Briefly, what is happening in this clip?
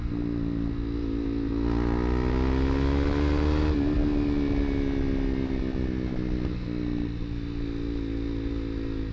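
KTM Duke 200's single-cylinder engine on the move, loud through an aftermarket Akrapovic full-system exhaust with the dB killer removed.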